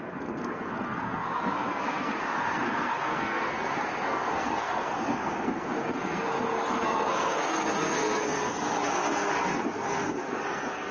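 Antonov An-124's four turbofan engines on landing approach: a steady jet roar that slowly grows louder as the aircraft comes past. About halfway through, a high whine rises out of the roar and slides slowly lower in pitch.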